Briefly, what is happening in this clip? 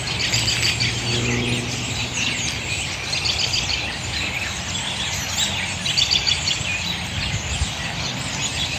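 A large flock of birds chirping and calling together from the treetops, a dense, continuous chatter of many overlapping small calls, over a steady low background hum.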